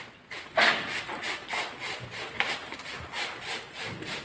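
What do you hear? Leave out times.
Hand rubbing and sliding plastic window tint film over wet glass.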